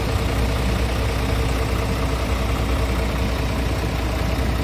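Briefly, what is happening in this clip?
Scania R tractor unit's engine idling steadily.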